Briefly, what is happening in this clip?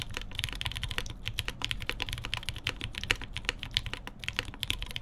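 Steady, unbroken typing on a gaff.60 HHKB-layout custom mechanical keyboard: lubed linear switches (Cherry MX Black housings with 415Keys UHMWPE stems) on a full aluminum plate, with GMK Denim keycaps and shelf-liner dampening in the case, giving a dense run of keystroke clacks.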